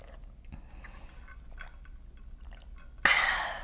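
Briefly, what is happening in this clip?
Close-up eating and drinking mouth sounds: sips of water through a bottle's straw lid, with small wet clicks and swallows.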